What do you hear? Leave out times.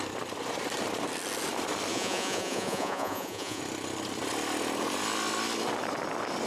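Honda 250EX ATV's single-cylinder four-stroke engine running under way on a rough dirt trail, its revs rising and falling with the throttle.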